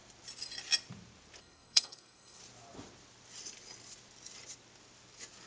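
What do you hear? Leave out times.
Steel hex keys and tools clinking and clattering against the cast-iron bed of a Colchester Triumph 2000 lathe.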